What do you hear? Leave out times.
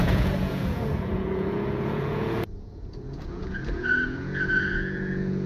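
Toyota Camry V6 engine revving hard under acceleration, heard from inside the car, its pitch rising and falling.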